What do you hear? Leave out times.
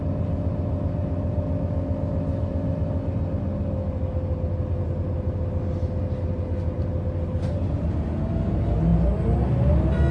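Scania L94UB bus's rear-mounted engine idling, heard from inside the cabin.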